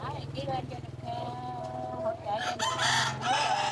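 A rooster crowing once, a call of about a second that comes near the end and is the loudest sound, over a steady low hum.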